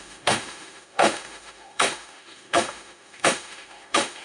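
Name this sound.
machete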